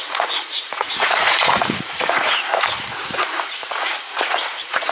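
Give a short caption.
A hiker's footsteps on a dry, stony dirt trail, going downhill: faint, uneven steps.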